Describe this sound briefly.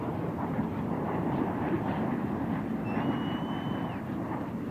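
Jet aircraft passing over the runway.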